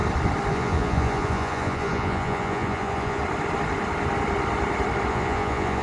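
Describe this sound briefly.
Diesel engine of a tracked horizontal directional drilling rig running steadily at a constant level.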